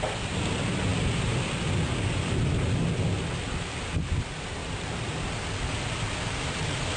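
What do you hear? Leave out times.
Thunderstorm: a steady rush of wind and rain.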